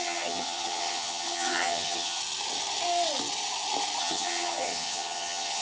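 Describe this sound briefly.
Small electric motors of toy Hexbug BattleBots whining steadily during a fight.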